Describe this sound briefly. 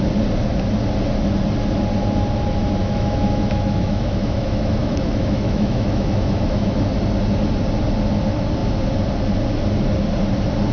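Boeing 777-200ER's Rolls-Royce Trent 892 turbofan and the rushing airflow on final approach, heard inside the cabin at the window: a steady low rumble, with a faint hum that comes and goes a few times.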